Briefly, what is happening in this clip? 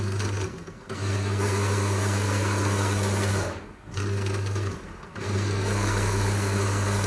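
Reis Eurosystems coin counting machine running.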